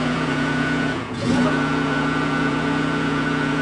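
Portable gasoline generator's small engine running steadily with a constant hum, dropping out briefly about a second in and then picking straight back up.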